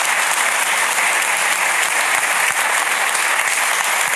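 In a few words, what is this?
applause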